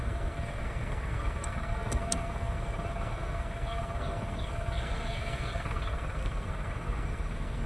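Honey bees humming steadily around an open hive under a low rumble, with a few sharp clicks about two seconds in as the metal hive tool and wooden frames knock together. Midway comes a run of about eight short, high, falling chirps.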